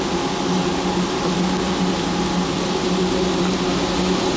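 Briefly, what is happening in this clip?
Two GE AC44CW diesel-electric freight locomotives approaching and drawing alongside, their V16 diesel engines running steadily.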